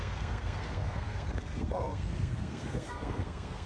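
Wind buffeting the phone's microphone over street traffic noise, with a brief voice fragment about two seconds in.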